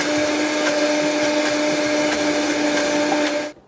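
Countertop blender motor running steadily with a constant hum as it purées pesto, then cutting off suddenly near the end.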